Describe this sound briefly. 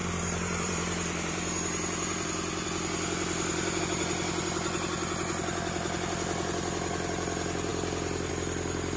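Rebuilt Doosan D34P four-cylinder diesel engine running steadily on a test stand during its post-rebuild test run.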